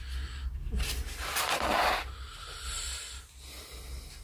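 Soft paper rustling as a page of a plastic model kit's instruction booklet is turned, with the main swish about two seconds in.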